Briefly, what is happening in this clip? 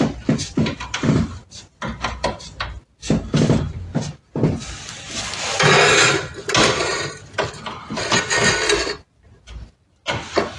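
Irregular metal clicks and clinks mixed with brief rustling, as nuts and washers are spun by hand onto the rear suspension arm bolts.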